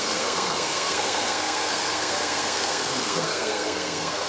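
Handheld hair dryer running steadily: a loud, even rush of blown air.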